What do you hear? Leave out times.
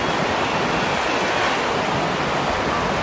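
Steady rushing of a fast mountain river.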